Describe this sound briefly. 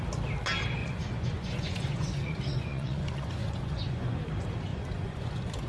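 Hands squeezing and kneading wet grated coconut in a steel bowl to press out coconut milk, with water poured into the bowl.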